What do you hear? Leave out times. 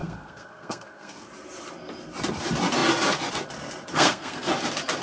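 Handling noise of a foam RC model wing and its carbon wing rod: a single small click.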